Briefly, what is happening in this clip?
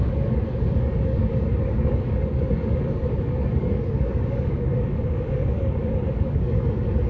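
Steady road rumble and tyre noise heard from inside the cabin of a moving car.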